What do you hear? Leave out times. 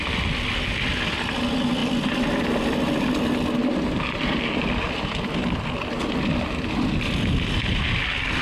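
Mountain bike ridden along a singletrack trail: steady wind noise on the microphone, tyres rumbling over rough ground and the bike rattling on bumps.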